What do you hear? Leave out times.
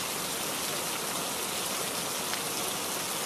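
Steady rain hitting a truck's windshield and cab, heard from inside the cab as a constant hiss with a fine patter of drops.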